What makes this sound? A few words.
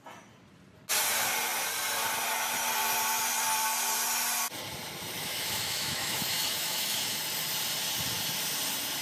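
cutting torch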